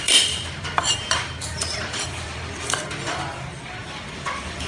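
Cleaver chopping green onions on a wooden chopping board: a sharp knock just after the start, then a few lighter, irregular chops.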